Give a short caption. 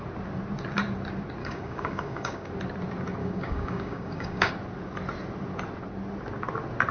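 A metal spoon and ice clinking against drinking glasses as a soda-topped mango mojito is stirred: scattered, irregular light clicks.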